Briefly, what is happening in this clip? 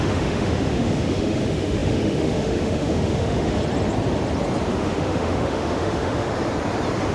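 Ocean surf: a steady wash of waves on a beach.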